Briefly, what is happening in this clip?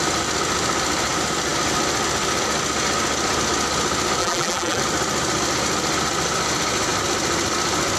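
Diskmill 45 grinding mill with steel-toothed disks running under load as material is fed through its hopper: a loud, steady mechanical noise with a steady whine.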